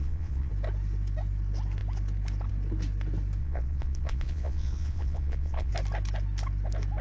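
Francolins pecking seed from a plastic feeder tub: a run of quick, sharp taps and clicks, busier in the second half, over a steady low hum.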